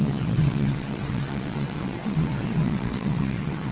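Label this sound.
train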